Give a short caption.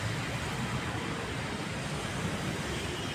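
Steady road-traffic noise: cars and motorcycles passing close by on a busy avenue, engines and tyres making an even low rumble.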